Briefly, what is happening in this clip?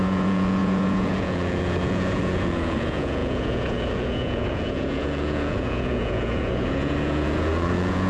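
Polaris RZR S 800's twin-cylinder engine running at steady revs, with a hiss of splashing water while the car fords a river.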